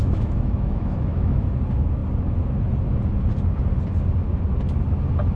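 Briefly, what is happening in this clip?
Cab driving noise from a Scania S650 V8 truck on the move, a steady engine and road hum.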